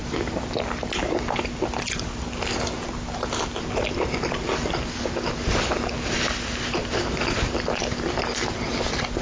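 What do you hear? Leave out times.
Close-miked chewing of a fried-chicken twister wrap with lettuce and tomato in a tortilla: wet mouth sounds broken by irregular sharp crunches and crackles.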